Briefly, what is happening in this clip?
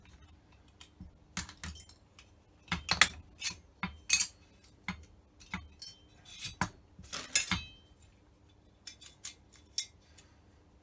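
Scattered light clicks, clinks and knocks of metal carburettor parts and hand tools being handled and taken apart on a workbench, irregular.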